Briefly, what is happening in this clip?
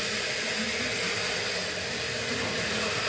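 A steady mechanical whirring hum over an even hiss, unchanging throughout.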